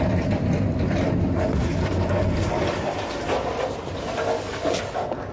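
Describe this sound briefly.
Large cardboard boxes being shoved and slid into a pickup truck's ribbed bed: cardboard scraping on the bed with scattered sharp knocks and thuds as the boxes bump in.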